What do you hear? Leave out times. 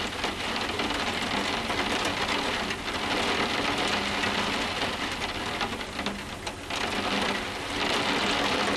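Steady rain falling in a dense patter of drops.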